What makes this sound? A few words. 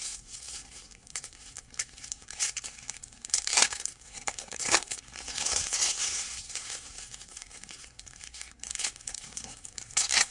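foil wrapper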